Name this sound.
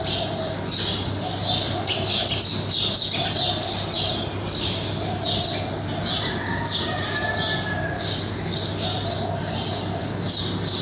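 pencil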